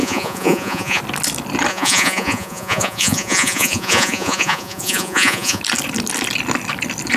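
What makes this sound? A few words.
eating noodles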